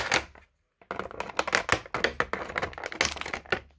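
Stiff plastic packaging crackling and clicking in quick, irregular bursts as a boxed action figure is worked free of its tray, with a short break about half a second in.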